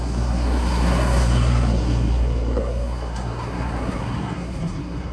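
Road traffic: a heavy truck driving along the road, its engine running low and steady under tyre noise. The sound swells to its loudest about one and a half seconds in, then eases slowly.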